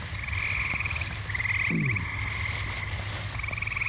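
Frogs calling in a night chorus: pulsing trills, each about a second long, repeating one after another. About two seconds in, a short louder sound slides down in pitch.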